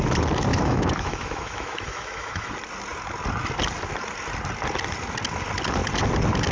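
Wind buffeting the microphone of a handlebar-mounted camera on a mountain bike rolling down a dirt and stony track, with many small clicks and rattles from the tyres and bike over the stones. The wind rumble drops about a second in and builds back up from around the middle.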